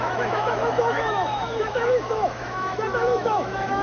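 Arena crowd at a boxing match: many voices shouting and calling over one another, over a steady low broadcast hum.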